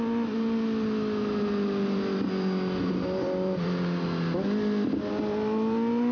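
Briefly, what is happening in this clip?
Kawasaki Z900's inline-four engine accelerating through the gears, heard from the rider's seat.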